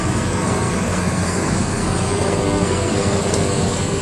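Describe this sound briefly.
Steady outdoor din with a constant low engine hum, as of farm machinery running at a distance.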